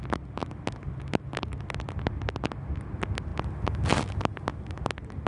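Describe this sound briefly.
Bus engine running with a low steady hum inside the cabin, under a dense, irregular crackle of heavy rain striking the window glass.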